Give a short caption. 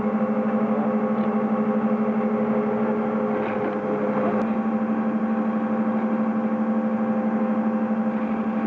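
A drag ski lift's bottom-station bullwheel and cable machinery running, giving a loud, steady hum of several droning tones.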